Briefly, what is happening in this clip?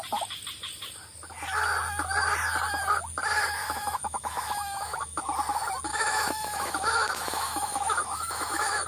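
White-breasted waterhen (ruak-ruak) calls used as a lure.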